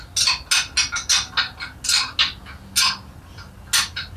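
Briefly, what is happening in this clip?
Small metal engine parts clicking and clinking in the hands during top-end assembly of an air-cooled VW engine: a quick, irregular run of sharp metallic ticks and taps.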